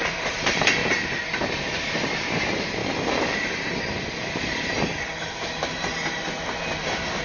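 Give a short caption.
Freight train of open-top hopper cars rolling past close by: a steady rumble and rattle of steel wheels on rail, with sharp clacks now and then as wheels cross rail joints.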